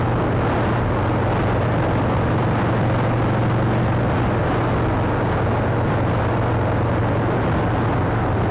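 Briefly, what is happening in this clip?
Vehicle cruising at steady highway speed: a constant engine hum under a loud, even rushing noise of wind and road, with no change in pitch or speed.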